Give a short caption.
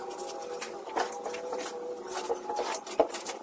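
Scattered knocks, clicks and rustling of a small room being cleaned by hand.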